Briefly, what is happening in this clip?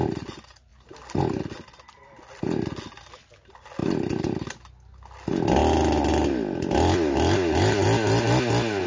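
Gasoline chainsaw being pull-started.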